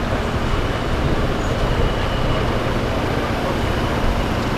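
Steady street noise from a vehicle engine running close by, with people's voices faint in the background.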